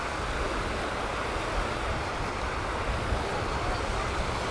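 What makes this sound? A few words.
ocean waves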